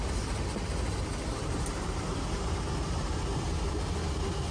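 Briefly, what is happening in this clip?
Steady noise inside an airliner's cockpit: rushing air and engine sound with a constant low hum, unchanging throughout.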